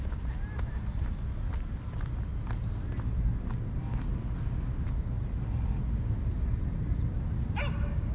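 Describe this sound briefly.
Footsteps of a person walking, as short irregular clicks over a steady low rumble on the microphone, with indistinct voices in the background.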